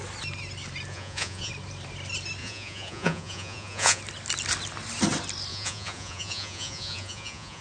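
Small birds chirping in the background over a low steady hum, with a few sharp knocks at irregular intervals, the loudest about four and a half seconds in.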